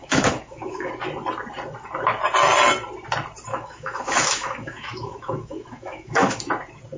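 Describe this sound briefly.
Irregular kitchen clatter.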